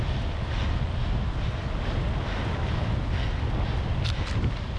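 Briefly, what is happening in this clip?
Wind buffeting the microphone: a steady, loud low rumble.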